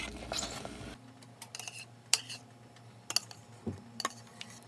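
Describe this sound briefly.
A spoon stirring thick rice congee in a pot, scraping and clinking against the pot's sides with many quick taps. Later come sharper, separate clinks as the congee is scooped and served into a bowl.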